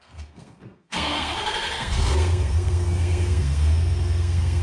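A 1991 C4 Corvette's V8 cranked by the starter about a second in and catching a second later with a brief rev, then settling into a steady idle.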